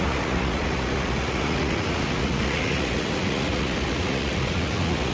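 Steady rushing background noise with a low hum underneath, without clear bird calls.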